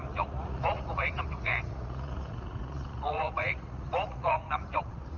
Speech > Solo speech
Của Biển Bốn Con 50, Bốn Của Biển 50 Ngàn
Man sell crab. Record use iPhone 7 Plus 2024.12.23 17:08